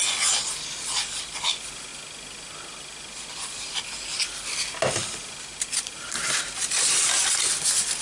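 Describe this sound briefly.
Sheets of card stock being handled and rubbed on a desk: papery rustling and scraping in a few short stretches.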